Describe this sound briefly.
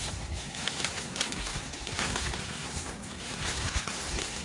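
Crinkling, rustling and tearing of a plastic mailing envelope and its wrapping being handled, pulled open and cut with scissors, in an irregular run of crackles.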